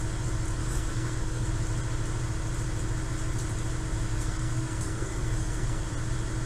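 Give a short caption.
KiHa 110 series diesel railcar's engine idling steadily while the train stands at a station, a constant low drone with a steady hum above it.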